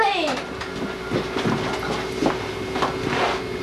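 Footsteps on a hard floor: a few irregular knocks over a steady electrical hum.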